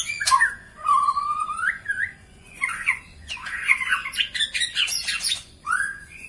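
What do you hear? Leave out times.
White-rumped shama calling.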